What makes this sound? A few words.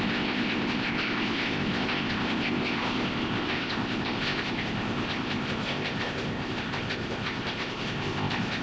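train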